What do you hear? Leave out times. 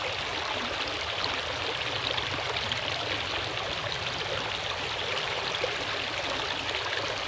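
Running water rushing steadily.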